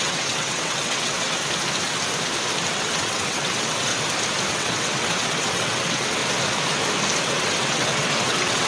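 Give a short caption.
Steady rain falling on grass and a leafy bush, an even hiss of many drops.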